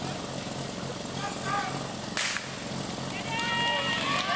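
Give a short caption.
Fire pump engine running hard to feed the hoses.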